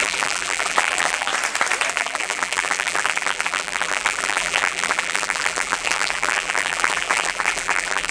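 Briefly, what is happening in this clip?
Audience applauding: many hands clapping together in a dense, steady ovation.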